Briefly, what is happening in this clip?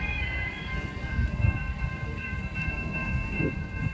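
Level crossing bells ringing in a quick alternating pattern over the low rumble of a suburban electric passenger train running past.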